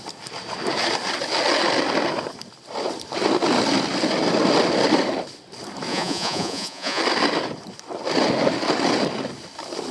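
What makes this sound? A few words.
skis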